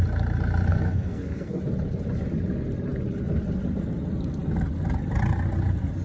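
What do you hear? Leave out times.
Steady low rumble of a small boat's engine running.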